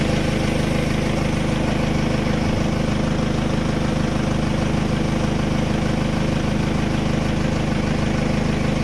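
Old Arnoux tractor's diesel engine idling steadily, its alternator charging the run-down battery.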